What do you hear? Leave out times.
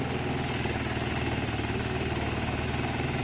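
Engine of a compact towable backhoe running steadily while its hydraulic arm digs, its note shifting slightly a few times.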